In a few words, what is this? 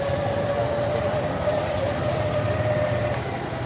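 motorcycle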